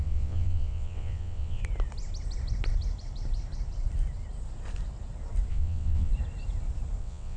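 Birds chirping, with a quick trill of evenly spaced high notes about two seconds in, over a louder low rumble of wind on the microphone.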